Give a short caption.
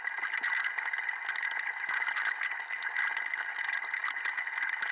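Running water in a sink's supply plumbing, picked up by an Aqua-Scope leak detector's direct-contact probe and amplified into a steady hiss with frequent crackles.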